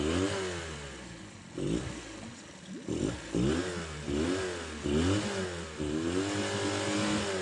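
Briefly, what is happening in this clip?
A Mariner 9.9 hp four-stroke two-cylinder outboard idles steadily while warming up after its first start.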